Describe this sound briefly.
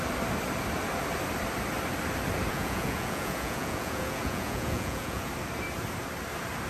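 Sonny's conveyor tunnel car wash running: water spraying and cloth wash brushes spinning against a car, a steady rushing noise with a faint steady hum underneath and a few small clicks.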